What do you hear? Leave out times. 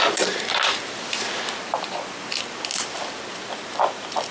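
Small crisp clicks and crinkles of fingers handling card stock, peeling the backing off Stampin' Dimensions foam adhesive squares and pressing the pieces together.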